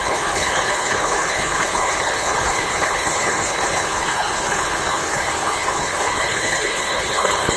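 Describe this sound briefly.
Heat gun on its high heat and high fan setting, fitted with a long extender nozzle, blowing steadily across wet epoxy resin to push it into waves. A steady rushing blow with a faint hum under it, unbroken throughout.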